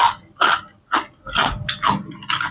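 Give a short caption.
Close-miked eating sounds.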